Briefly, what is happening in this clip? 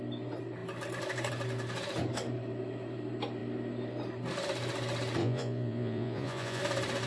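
Industrial sewing machine with a binding attachment sewing tape onto swimsuit fabric in several short runs, its motor humming steadily underneath.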